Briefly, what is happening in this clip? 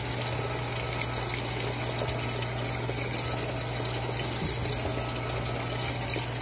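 Electrolux LAI17 top-load washing machine filling with water: a steady rush of water pouring into the drum over a low hum.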